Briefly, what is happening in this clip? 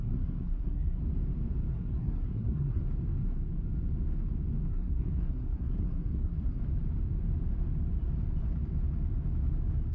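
Jet airliner noise: a loud, steady low rumble that does not change.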